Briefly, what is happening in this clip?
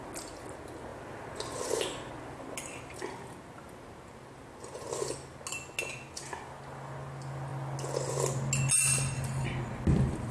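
A metal spoon clinking against a ceramic mug several times, each a short ringing clink.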